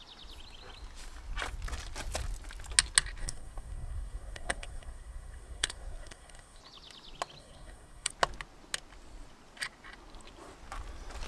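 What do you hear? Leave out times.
Hand tools clicking and clattering against the metal of a motorcycle's carburettor and engine: scattered sharp clicks and taps over a low rumble from handling.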